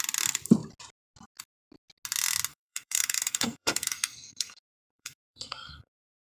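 Fishing reel's ratchet clicker clicking rapidly in irregular spurts as line is pulled off the spool: a hooked sturgeon taking line against the bent rod.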